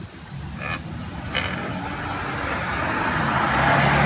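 A pickup truck approaching on the road, its engine and tyre noise growing steadily louder, with a low engine note coming through near the end.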